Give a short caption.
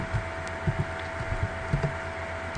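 Typing on a computer keyboard: irregular soft thuds and faint key clicks, over a steady electrical hum.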